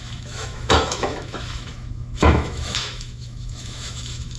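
Metal coilover shock assemblies handled on a workbench: a knock about a second in, a duller thump a little after two seconds, then a sharp metallic click. A steady low hum runs underneath.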